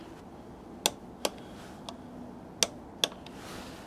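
Click-type torque wrench clicking as the air filter element screws reach the set torque of 7.5 N·m: five sharp clicks, the later ones in pairs about half a second apart.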